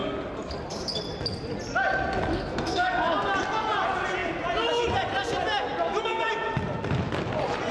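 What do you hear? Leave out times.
Futsal match in a sports hall: players' shouts and a ball being kicked and bouncing on the hard floor, with the hall's echo.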